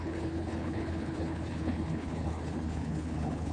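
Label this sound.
bulldozer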